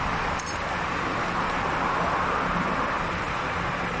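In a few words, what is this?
road traffic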